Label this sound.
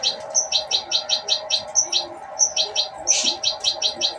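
bird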